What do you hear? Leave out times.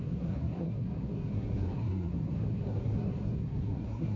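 Running noise inside a JR 103 series 1500-subseries electric train's motor car at steady speed: a constant traction-motor hum over the rumble of wheels on rail.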